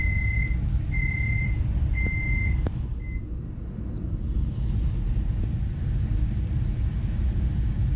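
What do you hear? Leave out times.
Steady low rumble inside an ES2G Lastochka electric train carriage.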